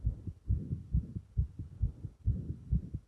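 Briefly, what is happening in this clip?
Fast, strong heartbeat: regular low thumps repeating at a quick, even pace.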